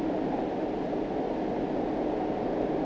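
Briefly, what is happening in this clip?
Steady, muffled rushing noise with a faint low hum and no distinct events.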